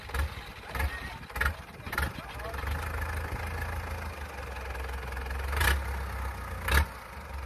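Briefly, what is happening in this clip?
Kubota DC-70 combine harvester's diesel engine running under load as the loaded machine crawls on its tracks over steel ramp plates.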